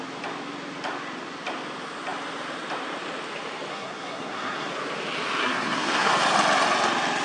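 Outdoor background noise with faint, evenly spaced ticks, swelling over several seconds into a louder rushing noise that cuts off suddenly near the end.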